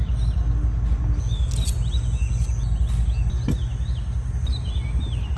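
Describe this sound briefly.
Outdoor ambience: small birds chirping in quick short calls over a steady low rumble.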